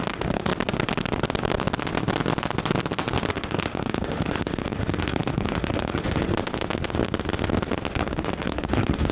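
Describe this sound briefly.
SpaceX Starship's Super Heavy booster climbing out on its 33 Raptor engines.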